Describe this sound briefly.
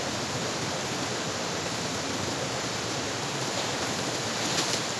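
Shallow rocky stream rushing steadily over rocks, with a few brief splashes as a person wades and rinses a sack in the water.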